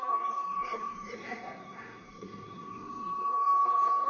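Public-address microphone feedback: one steady whistling tone ringing through the loudspeakers, swelling near the start and again near the end, over a woman talking into a handheld microphone.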